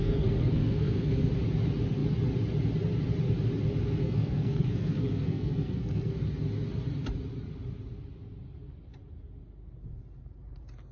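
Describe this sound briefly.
Car wash dryer blowers, electric-motor fans blasting air, make a loud, steady rushing rumble.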